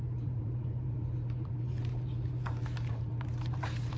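A picture book being handled and its page turned: faint paper rustles and light taps in the second half, over a steady low hum of room tone.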